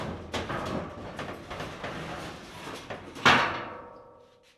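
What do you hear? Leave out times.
Heavy metal scraping and grinding as the hoisted compressor is pushed against the steel shelf frame.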